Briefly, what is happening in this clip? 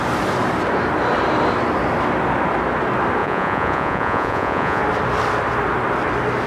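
Flames burning over a plastic toy tractor: a steady rushing noise with scattered sharp crackles and pops.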